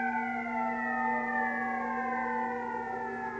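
A steady drone of held tones, with several higher tones slowly falling in pitch.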